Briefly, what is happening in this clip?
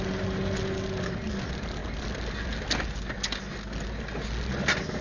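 Off-road vehicle's engine heard from inside the cab while driving a rutted dirt road, its note stepping up and down with the throttle, over a constant clatter of rattles and knocks from the body bouncing.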